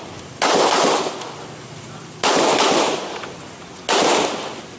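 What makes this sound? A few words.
pistol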